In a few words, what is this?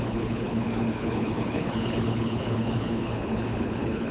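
subway train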